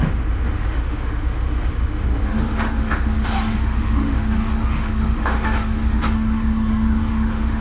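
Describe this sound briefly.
Car engine idling, heard from inside the cabin as a steady low rumble.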